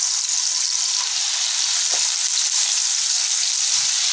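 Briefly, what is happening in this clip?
Masala-coated fish pieces frying in hot oil in a pan: a steady, high sizzling hiss, with a few soft knocks while more pieces are added.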